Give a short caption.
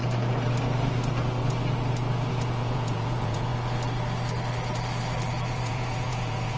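Benchtop drill press running steadily, its motor giving a constant low hum while the bit bores into a block of red HDPE plastic.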